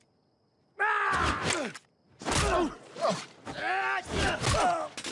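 A man groaning and yelling in three strained bursts, starting about a second in, with dull thuds among them.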